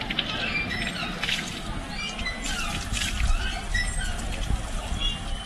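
Birds chirping repeatedly over the steady patter of spring water running from a spout and splashing as hands scoop it.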